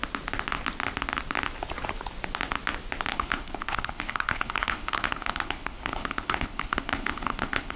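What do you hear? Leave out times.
Fingernails tapping and scratching on a glossy crocodile-embossed case, a dense, unbroken run of quick clicks and scratches.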